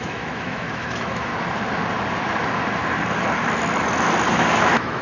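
A car driving toward and past on a paved street, its tyre and engine noise swelling steadily louder with city traffic behind, then cutting off suddenly about five seconds in.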